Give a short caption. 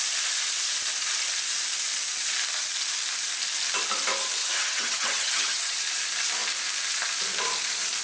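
Torpedo scad (chencaru) frying in hot oil in a nonstick pan, a steady sizzle. Now and then a metal spatula scrapes and knocks in the pan as the fish is turned.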